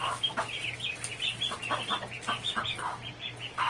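Baby chicks peeping in many short, high, quickly repeated calls, with their mother hen clucking among them, one louder cluck near the end.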